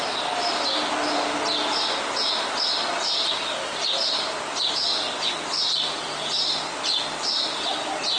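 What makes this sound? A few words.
birds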